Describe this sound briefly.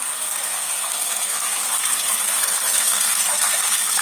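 Decorative water-wall fountain.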